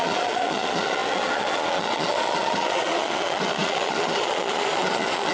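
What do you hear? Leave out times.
Keikyu N1000 series electric train with Siemens VVVF inverters, the 'Doremifa' train, accelerating away from the platform.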